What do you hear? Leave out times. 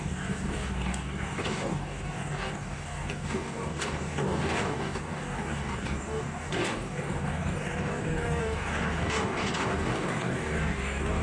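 Diesel engine of a crawler excavator running steadily as it digs soil.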